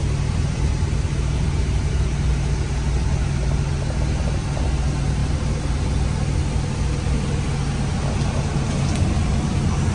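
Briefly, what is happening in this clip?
Semi-truck's diesel engine idling, a steady low hum.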